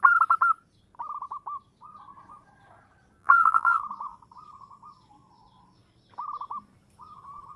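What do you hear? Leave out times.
Zebra dove (perkutut) calling: a series of short rolling, purring coos.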